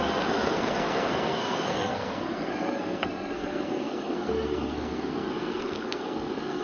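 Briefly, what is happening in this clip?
Handheld gas torch running with a steady rushing flame, blowing onto lump charcoal in a grill to light it.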